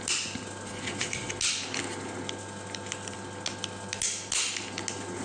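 Sharp plastic-and-metal clicks from a Campagnolo left-hand shifter's spring and ratchet mechanism being worked by hand: a few louder snaps, two close together past the middle, among lighter ticks.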